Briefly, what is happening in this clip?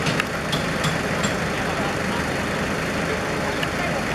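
Busy crowd chatter mixed with tractor engines running at idle.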